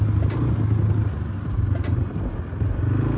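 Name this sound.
dirt bike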